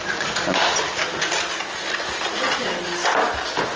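Creased paper being handled and folded by hand, with a few crisp snaps: one sharp one near the start and two more near the end.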